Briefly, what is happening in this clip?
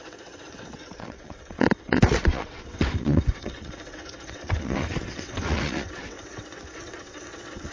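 Antique Grover & Baker No. 9 sewing machine turned by hand at its handwheel, with the clutch loosened to wind the bobbin: a steady mechanical whir.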